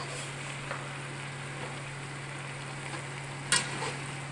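Spiced lamb pieces sizzling in a large aluminium pot over a gas burner as they are stirred, over a steady low hum. A metal spoon knocks against the pot about three and a half seconds in and twice more near the end.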